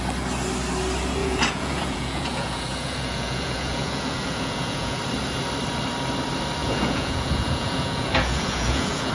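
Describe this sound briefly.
An engine running steadily, with a few short knocks.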